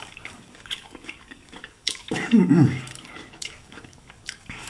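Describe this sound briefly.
Close-up chewing and biting of loaded nachos: tortilla chips, lettuce and crunchy jalapeños crackling between the teeth, with wet bites throughout.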